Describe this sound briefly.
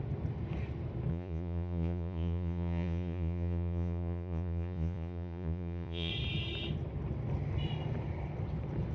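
Steady engine rumble and road noise of a van driving slowly through town, heard from inside the cabin.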